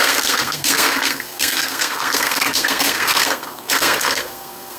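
Green mussels in their shells clattering against each other and the metal wok as they are stirred with a metal spatula: a rapid, irregular rattle of shell and metal that dies down about four seconds in.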